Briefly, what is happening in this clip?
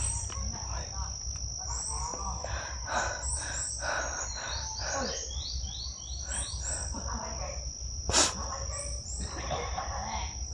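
Forest insects holding one steady high-pitched drone, with runs of short, quick high chirps from birds or insects over it, and a low, quiet voice in between.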